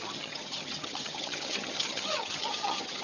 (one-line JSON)
{"title": "Leuven, Belgique - Chilren in the fountains", "date": "2018-10-13 14:20:00", "description": "Children loudly playing into the fountains.", "latitude": "50.89", "longitude": "4.70", "altitude": "17", "timezone": "Europe/Brussels"}